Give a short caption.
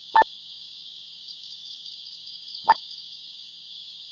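A steady high insect trill, like crickets chirping.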